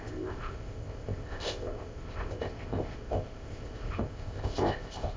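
A puppy playing with a wooden stick on a laminate floor: scattered clicks and knocks of the stick and its claws on the boards, getting louder and busier toward the end, with one sharp knock near the end.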